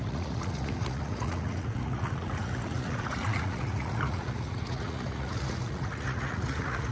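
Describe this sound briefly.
Wind rushing across the microphone over a steady low hum.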